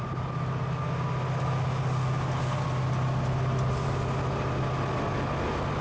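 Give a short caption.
Inside the cab of an EMD GT46MAC (WDG4D) diesel freight locomotive under way: the steady low drone of its 16-cylinder two-stroke turbocharged engine and running gear.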